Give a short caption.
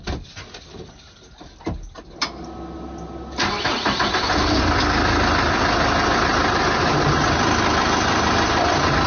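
A few knocks.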